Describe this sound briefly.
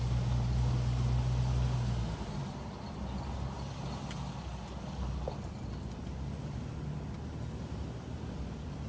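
Car engine and road noise heard from inside the cabin while driving slowly.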